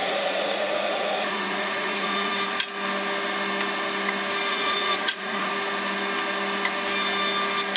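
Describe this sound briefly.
Woodworking power tools milling a thick wooden block over a steady motor hum. First a miter saw crosscut.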